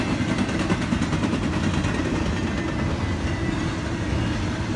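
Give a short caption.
Empty freight flatcars rolling past at a steady speed: the continuous noise of steel wheels on the rails, with some clickety-clack from the wheels.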